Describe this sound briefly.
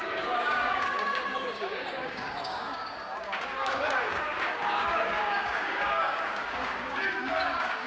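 Live basketball game in a sports hall: a basketball bouncing on the court amid loud, continuous shouting from many voices, fans and players.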